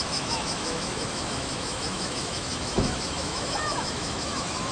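Outdoor ambience over a steady noisy background: an insect calls in a high, even pulsing rhythm of about four to five pulses a second, with faint distant shouts and a single thud about three seconds in.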